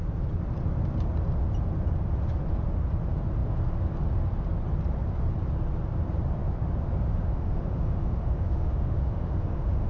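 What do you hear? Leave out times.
Steady drone of a DAF lorry heard from inside the cab while cruising on the open road: deep engine and tyre rumble with no breaks.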